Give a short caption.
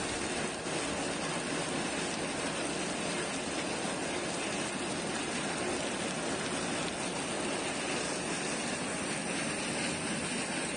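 Heavy rain pouring down steadily, a dense even hiss with no letup.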